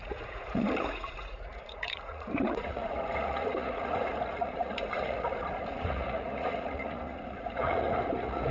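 Swimming heard underwater from a camera in its waterproof housing: muffled bubbling and churning water from a swimmer's strokes, with louder surges about a second in, near three seconds and near the end.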